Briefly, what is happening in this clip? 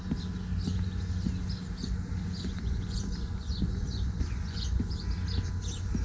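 Footsteps of someone walking, in an even rhythm of soft thumps, over a low steady hum, with many short high bird chirps throughout.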